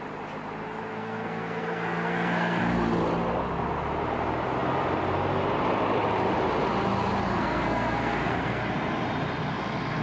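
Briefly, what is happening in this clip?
Road traffic crossing a bridge.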